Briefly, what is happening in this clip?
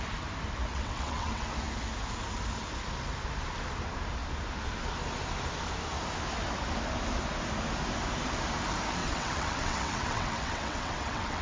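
Road traffic on wet asphalt: the hiss of car tyres on the rain-soaked road, swelling and fading several times as cars pass, over a steady low rumble.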